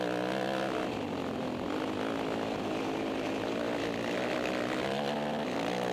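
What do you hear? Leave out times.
Sport quad engine under hard throttle, heard from on board. Its pitch climbs and drops again and again as the rider throttles and shifts.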